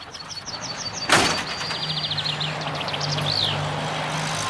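Birds chirping in short repeated calls. About a second in there is a single sudden noise, and then a motor vehicle's engine starts up and runs steadily.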